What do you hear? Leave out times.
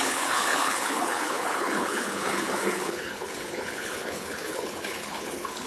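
Water pouring and splashing into a glass tank as it fills.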